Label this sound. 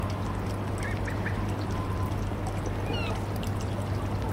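duck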